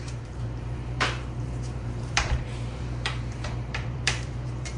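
Pizza cutter wheel rolling and scraping on a metal sheet pan as it cuts through a tray of cheese-topped slider patties, with several sharp clicks about a second apart.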